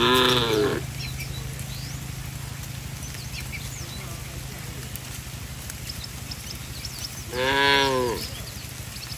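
Cow mooing twice, about seven seconds apart. Each call is under a second long and rises then falls in pitch, over a steady low hum.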